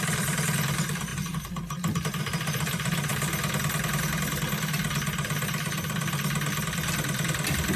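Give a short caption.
Wilesco showman's traction engine, a small live-steam model, running fast with a dense rapid mechanical clatter as it drives a model Ferris wheel through a drive band.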